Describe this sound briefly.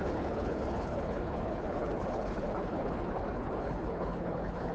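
A train passing close by: the locomotive and wagons rolling over the rails, a steady loud running noise with a low engine hum.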